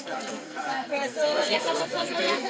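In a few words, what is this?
voices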